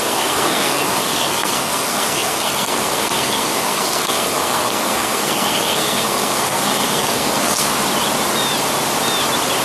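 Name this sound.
bird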